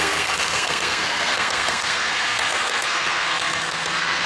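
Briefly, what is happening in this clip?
OO gauge model trains running on the layout: wheels clicking and rattling over the track joints, with a motor hum.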